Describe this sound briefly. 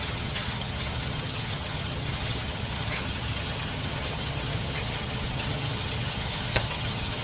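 Chorizo and eggs sizzling in a frying pan: a steady crackling hiss with a couple of sharp ticks, over a steady low hum.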